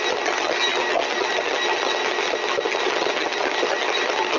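Motor-driven axial compressor stage running steadily at full design speed: a steady whirring noise with a faint high whine and irregular crackly clicks.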